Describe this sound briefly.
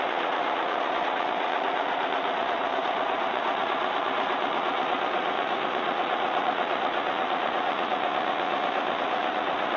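A 1951 McLaren four-cylinder, 16-valve diesel engine of about 14 litres, driving a 55 kW Brush generator set, running steadily with an even rhythm.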